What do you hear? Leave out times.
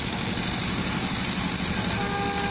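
Steady road-traffic rumble with vehicle horns.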